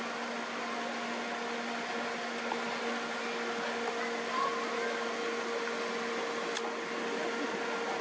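Steady outdoor background hiss with a low, even hum, picked up by a camera's built-in microphone. A sharp click comes about seven seconds in, and two lighter clicks follow a second or so later.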